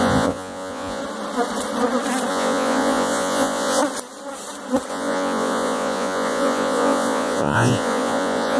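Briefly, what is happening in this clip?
Honey bees buzzing steadily around an opened hive and a frame of brood comb, with a few light clicks.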